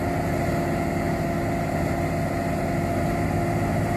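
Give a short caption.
Diesel engines of a John Deere track tractor and a Kirovets articulated tractor running steadily under load while the stuck tractor is towed out of deep mud, with a steady whine that wavers slightly in pitch a few times.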